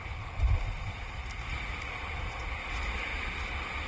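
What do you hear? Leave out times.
Wind rushing over the microphone of a fast-moving longboard ride, with the rolling rumble of the wheels on asphalt: a steady rush that grows slightly louder as the board gathers speed.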